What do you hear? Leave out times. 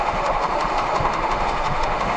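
Motorized outrigger boat's engine running steadily under way, with water splashing along the hull.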